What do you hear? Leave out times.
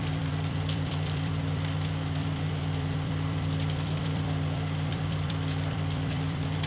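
Idling engine giving a steady low drone, with faint crackling from the burning wooden barn.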